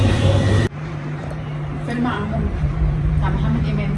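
Loud steady hum of a busy indoor lobby that cuts off abruptly about a second in. It gives way to a quieter, steady low hum with faint voices in a darkened cinema hall.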